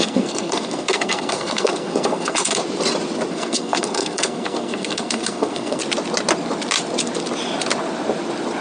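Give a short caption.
Irregular sharp clicks and metallic clinks of hands working on a wooden gate's metal strap hinge hardware, over a steady low background hum.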